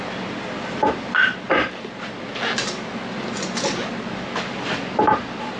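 Sharp knocks and clatters of small hand tools and wood being set down and handled on a wooden board: three quick knocks a little over half a second in, softer scraping and rustling after, and a sharp double knock near the end.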